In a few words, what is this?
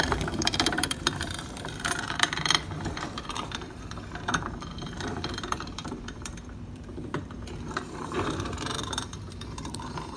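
corn grinder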